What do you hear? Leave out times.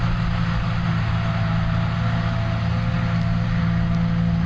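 New Holland tractor diesel engines and a trailed JF forage harvester running steadily while cutting silage. A low engine drone carries a few steady higher tones over it.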